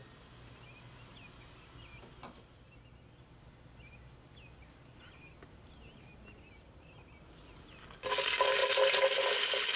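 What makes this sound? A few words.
frying onions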